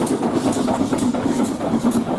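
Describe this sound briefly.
A steam locomotive running past at speed.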